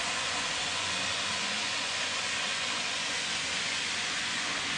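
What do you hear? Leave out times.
Collett 0-6-2 tank steam locomotive No. 6619 hissing steadily with steam as it stands.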